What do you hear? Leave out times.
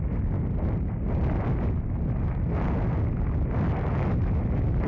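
Wind rushing over a helmet camera's microphone during a fast downhill mountain-bike descent, loud and steady, with frequent knocks and rattles from the bike over the rough dirt trail.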